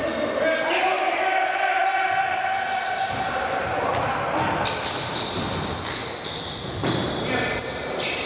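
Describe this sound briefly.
Game sounds in a large sports hall: a basketball bouncing on the wooden floor as it is dribbled, mixed with players' voices calling out across the court.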